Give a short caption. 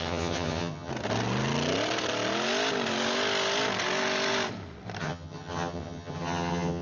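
Rock bouncer buggy engines revving hard in repeated up-and-down bursts as the buggies climb, tip and roll on a steep rocky hill. The sound drops out briefly a couple of times.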